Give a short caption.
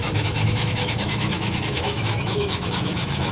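Styrofoam sheet being worked over by hand.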